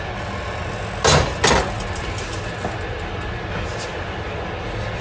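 Two sharp knocks of kitchenware being handled at the stove, about half a second apart and a second in, over a faint steady hum.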